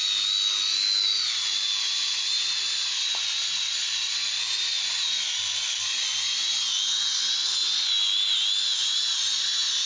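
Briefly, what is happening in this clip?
Pneumatic orbital sander running steadily over a bare natural-wood slab tabletop, giving a high, slightly wavering whine with a constant hiss.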